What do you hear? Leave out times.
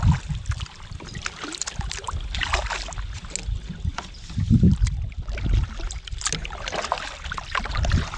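Kayak paddling: a double-bladed paddle dipping and pulling through the water in repeated strokes, with splashes and drips running off the blades. Irregular low rumbles sound throughout.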